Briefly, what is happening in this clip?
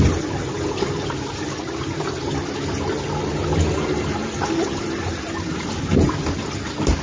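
Water trickling steadily in a fish tank, with three knocks.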